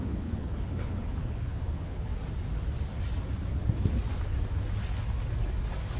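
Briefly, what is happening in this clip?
Outdoor background: a steady low rumble.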